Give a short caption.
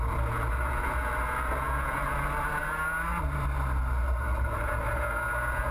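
Racing kart's two-stroke engine, heard from onboard, revving up and down through corners.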